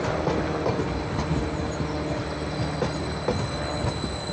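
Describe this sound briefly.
A Greater Anglia multiple-unit passenger train running past at close range, its wheels clicking over rail joints and points, with thin high squealing tones above the rumble.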